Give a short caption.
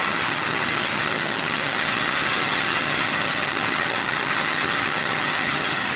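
New Holland T8.330 tractor's six-cylinder diesel engine running steadily under load as it pulls a reversible plough through heavy wet soil, slowly fading.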